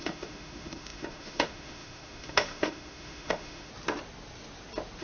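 Hand screwdriver driving a screw to fix a stand leg to a TV, with separate sharp clicks about once a second as it is turned and regripped.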